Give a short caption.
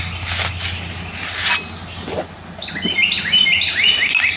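Scattered light metallic clicks and clinks from the parts of a disassembled Winchester 9422 lever-action .22 rifle being handled while its receiver is wiped out with a rag. Birds trill repeatedly in the background.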